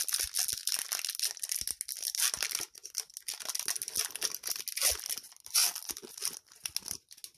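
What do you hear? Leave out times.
Trading card booster pack wrapper being torn open and crinkled.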